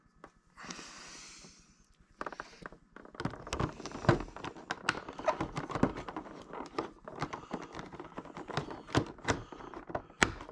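Plastic toy packaging being handled close up: a short crinkle about half a second in, then a dense run of clicks and rustles from about three and a half seconds in as the straps holding the figure in its tray are worked off.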